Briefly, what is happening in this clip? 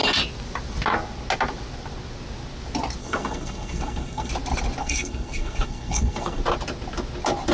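Handling sounds of a charging cable and its plastic charger clip being brought to a Microsoft Band 2: scattered light clicks, taps and rustles.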